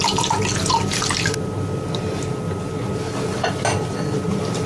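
Water dripping from wet chena in a muslin cloth into the strainer and bowl below, a quick run of drops that stops about one and a half seconds in. Two faint clicks follow later.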